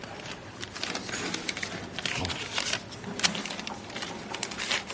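Paper banknotes rustling and crinkling as they are handled and counted, a run of small irregular crackles and clicks.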